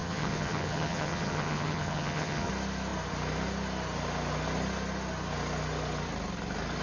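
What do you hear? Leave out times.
Hud-Son Oscar 52 portable bandsaw mill sawing a large sugar maple log: its engine runs steadily under load while the band blade cuts through the hardwood.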